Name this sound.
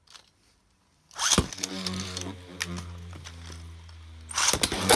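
spinning top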